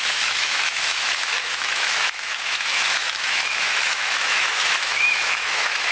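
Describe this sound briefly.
Audience applause breaking out just after the choir's last chord ends, dense and steady.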